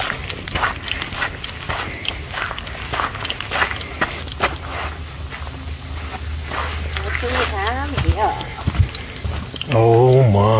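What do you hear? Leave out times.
Footsteps of a person walking at a steady pace along a sandy trail, a run of short soft steps.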